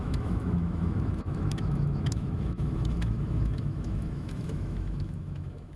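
Car engine and road noise heard from inside a moving car's cabin: a steady low rumble with a few faint clicks. It fades away near the end.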